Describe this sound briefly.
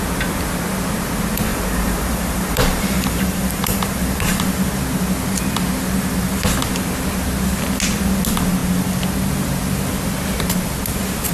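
Light, sharp clicks and taps of hard nail tips and tools being handled, about a dozen at irregular intervals, over a steady low hum.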